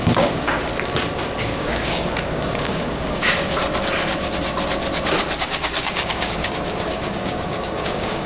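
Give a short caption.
A steady hum with scattered clicks and knocks throughout, a few of them sharper.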